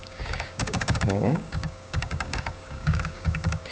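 Computer keyboard keystrokes: typing in two quick runs of clicks, about a second in and again near three seconds.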